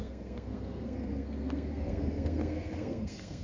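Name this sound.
garbage truck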